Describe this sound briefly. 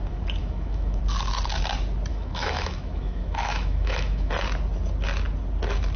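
Crisp toasted bread roll crunching as it is bitten and chewed, in many irregular crunches, with a low steady hum underneath.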